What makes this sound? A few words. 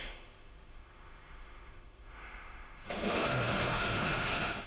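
snoring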